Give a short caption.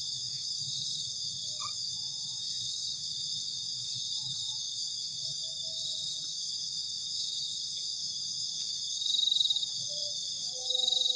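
Night-time insect chorus.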